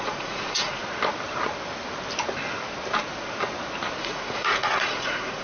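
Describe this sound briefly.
Metal spoon clinking and scraping against an enamel pot as cucumber salad is scooped up, with soft scattered clicks in between.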